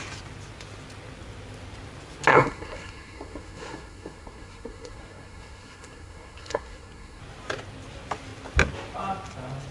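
Paper and card being handled on a cutting mat while a hole is pierced for a brad and the brad is fitted: light rustling and small taps, with one sharp knock about two and a half seconds in, the loudest sound, and a thump about eight and a half seconds in.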